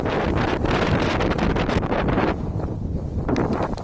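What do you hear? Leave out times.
Wind buffeting the microphone of an action camera carried by a skier at speed, a loud low rush, mixed with the hiss and scrape of skis on groomed snow that swells and fades through the turns.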